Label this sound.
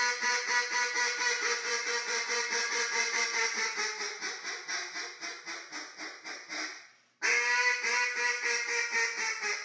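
duck call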